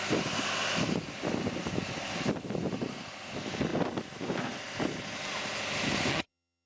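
Wind buffeting the microphone in gusts over a steady outdoor rumble, cutting off abruptly into silence near the end.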